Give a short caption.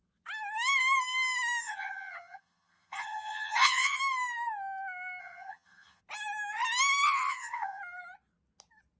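Small dog howling.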